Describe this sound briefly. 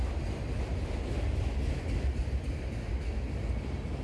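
A long freight train of boxcars, covered hoppers and autorack cars rolling past close by. Its steel wheels run over the rails with a loud, steady rumble.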